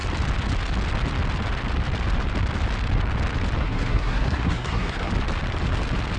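Steady rush of wind and road noise from a moving car, with wind buffeting the microphone.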